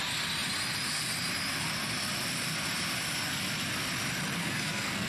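The Rolls-Royce jet engine of the Aftershock jet-powered fire truck running: a loud, steady rush with a high turbine whine rising slowly in pitch.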